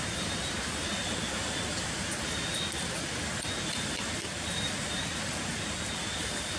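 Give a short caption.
Steady hiss of falling rain.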